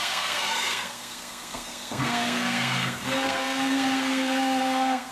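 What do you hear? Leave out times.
Doosan MV6030 vertical machining center moving its axes at rapid traverse in a series of back-and-forth moves with brief stops between them.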